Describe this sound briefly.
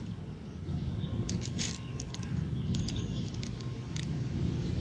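Light water splashing and dripping, a few scattered plops and clicks over a steady low rumble.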